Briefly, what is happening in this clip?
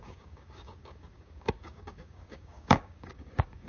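Hands handling a small cardboard toy box and its cellophane wrap: scattered taps, crinkles and tearing sounds.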